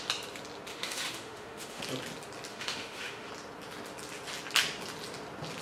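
Thin clear plastic wrapping crinkling and crackling in irregular bursts as it is pulled open by hand, with a sharper crackle about four and a half seconds in.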